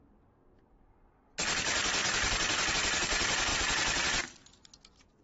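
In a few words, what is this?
submachine gun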